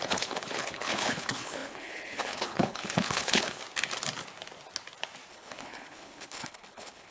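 Clear plastic bags wrapped around coiled cables crinkling and rustling as they are handled in a cardboard box. The sound comes in irregular bursts, loudest around two and a half to three and a half seconds in, and dies away over the last few seconds.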